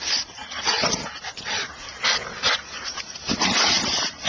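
American Staffordshire terrier sniffing hard with its nose in a mouse burrow: a string of short, irregular snuffles.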